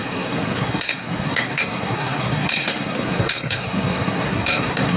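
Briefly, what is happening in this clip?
Steel spoons clinking against a ceramic bowl while fruit salad is stirred and tossed: about a dozen sharp, ringing clinks, irregularly spaced, over a steady low hum.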